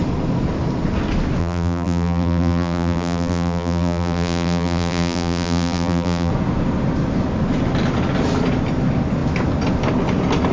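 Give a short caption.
Supermarket ambience.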